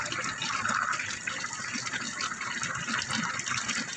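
Penne in tomato sauce simmering in a pot on a gas stove: a soft, steady bubbling hiss with small pops. A short knock comes near the end.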